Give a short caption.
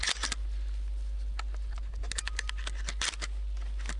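Wind buffeting the microphone as a steady low rumble, with scattered sharp clicks and scrapes of close handling noise.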